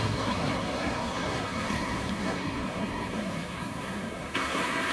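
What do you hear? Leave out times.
Freight train passing a level crossing.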